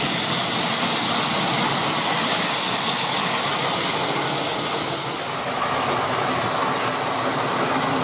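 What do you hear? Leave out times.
Hornby Dublo 00-gauge model trains running on loose-laid metal track, a steady rattling of wheels on rail that changes as different trains pass.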